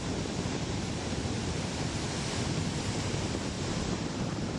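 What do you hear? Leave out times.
Ocean surf from a hurricane swell, waves breaking and white water rushing in, mixed with steady wind buffeting the microphone.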